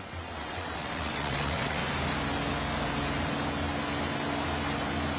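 Motorboat under way at speed: a steady rush of churning wake water, with the engine's low steady hum underneath that grows a little more prominent about two seconds in.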